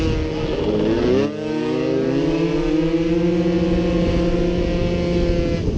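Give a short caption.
Onboard sound of a 50cc racing motorcycle engine running hard, with heavy wind rush on the microphone.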